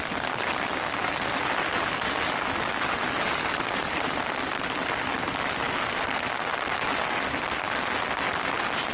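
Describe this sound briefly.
Heavy rain falling in a downpour, a steady hiss of countless drops striking the ground and surfaces.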